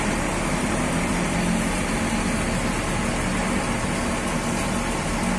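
Diesel coach engines idling steadily, a low, even hum under a steady rumble.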